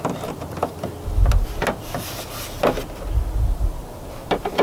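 Scattered light clicks and taps of small hardware, a well nut and bolt being handled and pushed into a drilled hole in a car's body panel, the sharpest about two and a half seconds in, with occasional low rumbles.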